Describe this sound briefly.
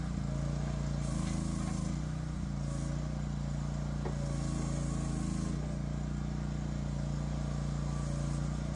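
Briggs & Stratton 12.5 HP gas engine of a mini excavator running steadily while the boom and bucket are worked, its pitch shifting slightly now and then as the hydraulics take load.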